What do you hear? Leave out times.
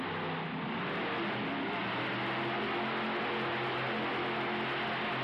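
Monster truck's supercharged V8 revving hard, rising and falling with the throttle.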